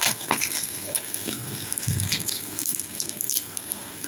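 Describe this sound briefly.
Plastic cling wrap crinkling and tape tearing as it is peeled off a small toy train by hand, in irregular crackly bursts with quiet pauses.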